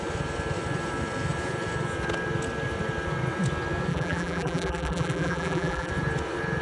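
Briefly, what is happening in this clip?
Steady whir of a nail dust collector's fan motor running.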